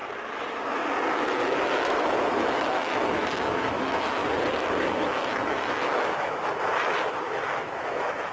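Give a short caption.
Fighter jet flying past, its engine noise a loud, steady roar with a crackling edge.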